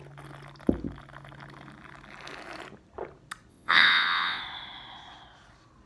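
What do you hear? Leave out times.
Gulping a drink from a mug.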